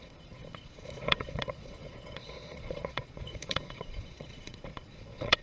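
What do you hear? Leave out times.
Footsteps pushing through tall dry grass and brush, with stems and cedar branches crackling and swishing close by in irregular snaps.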